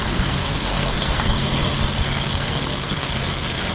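Water heated by an alcohol stove in an aluminium beer-can pot, just starting to boil: a faint steady hiss with small scattered ticks and crackles from forming bubbles.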